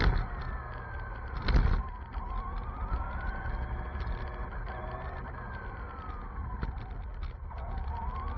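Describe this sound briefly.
High-speed RC car's motor whining as it accelerates and slows, the pitch rising and falling several times over a steady low rumble of road and wind on the onboard camera's microphone.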